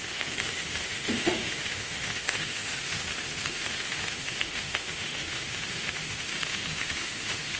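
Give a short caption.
Beef and bell-pepper kebabs sizzling on a hot ridged grill pan: a steady frying hiss with fine crackles and pops.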